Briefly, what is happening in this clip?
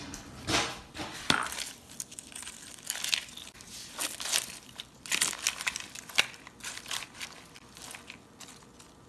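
Salad being tossed with tongs in a bowl: leaves rustling and crisp naan chips crackling and crunching, with irregular sharp clicks.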